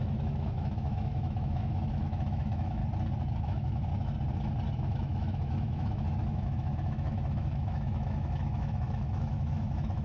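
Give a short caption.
Race pickup truck's engine idling steadily at the drag strip's starting line, a low, even engine note.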